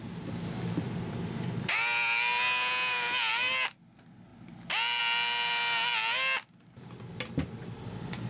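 Cordless drill running in two bursts of about two seconds each, a steady high whine as the twist bit bores mounting holes through a cured epoxy busbar base; the pitch dips briefly just before each stop.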